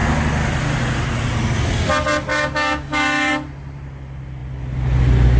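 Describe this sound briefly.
Heavy trucks driving past one after another, their diesel engines running steadily and swelling as each one passes.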